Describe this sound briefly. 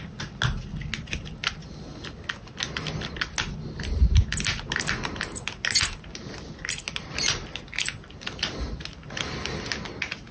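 Small screwdriver working a tight, over-torqued screw out of the back of a brass Goal lock cylinder: irregular light metal clicks and ticks.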